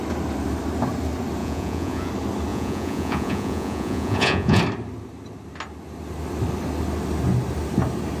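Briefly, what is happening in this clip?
Diesel engine of a CAT tracked excavator running steadily.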